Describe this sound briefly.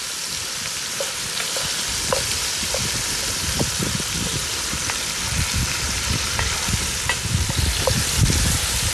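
Chunks of impala neck sizzling in hot fat in an enamelled cast-iron pot, browning over high heat.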